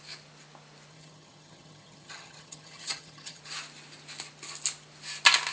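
A thin sheet of gypsum being split by hand along its cleavage: faint scratching and small snapping clicks as it comes apart in little flakes, with the sharpest cluster of snaps near the end.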